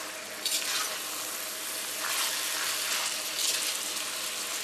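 Chicken pieces sizzling in oily tomato masala in a stainless steel wok while being stirred. A slotted spatula scrapes through the pan in a few strokes over a steady sizzle.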